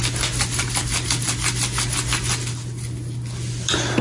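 Capped plastic conical tube of diluted culture shaken by a gloved hand, mixing the dilution: a faint, rapid, even rattle of liquid and plastic that dies away about three seconds in. A single click follows near the end.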